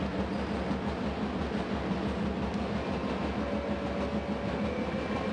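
Loud, steady crowd noise filling an indoor basketball arena during a free throw. From about three and a half seconds in, thin held whistle-like tones rise above it.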